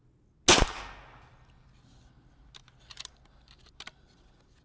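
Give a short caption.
Single shot from a Niksan Tacto-S .22-calibre PCP air rifle: a sharp crack with a short decaying tail.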